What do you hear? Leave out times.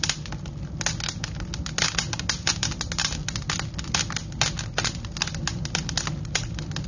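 A large outdoor crowd making a dense, irregular patter of small clicks and rattles that runs on without a break, over a low steady hum.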